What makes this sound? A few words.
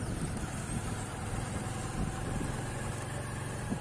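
motorcycle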